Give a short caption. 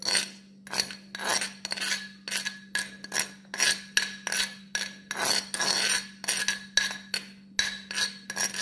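Metal spoon scraping coarsely ground sweet corn off a stone mortar (cobek) into a bowl.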